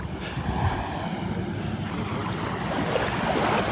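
Steady beach ambience of gentle surf washing on the shore, with light wind on the microphone.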